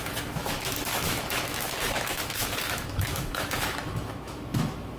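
Plastic bag of shredded cheese being handled and opened, crinkling with a quick run of small crackles and clicks, thinning out to a couple of sharper clicks near the end.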